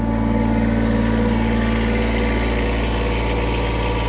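Kubota BX2380 subcompact tractor's three-cylinder diesel engine idling steadily.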